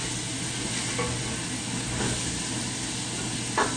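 Ground lamb sizzling as it browns in a stainless steel stockpot, stirred and broken up with a wooden spoon. A single sharp knock near the end.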